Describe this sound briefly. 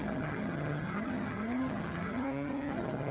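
Polaris 850 two-stroke mountain snowmobile engine revving hard.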